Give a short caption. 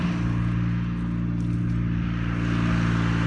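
Store 404 tractor's diesel engine running steadily at an even pitch, pulling through mud and up a track. It grows steadily louder as the tractor comes closer.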